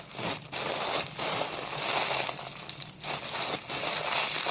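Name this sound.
foil balloon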